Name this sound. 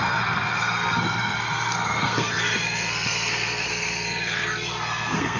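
tractor engine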